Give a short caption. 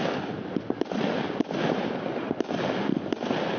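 Wolff 'Cool Beauty' category F2 firework battery firing its shots.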